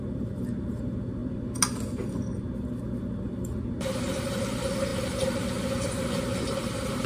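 Steady low hum of a kitchen appliance, with a single click about a second in, such as a metal spoon tapping a ceramic bowl. About halfway through, a steady hiss starts abruptly and keeps going.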